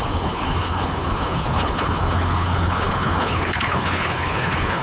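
Steady rush of river water pouring through a dam's spillway, with a low hum underneath. A quick run of small clicks sounds about three and a half seconds in.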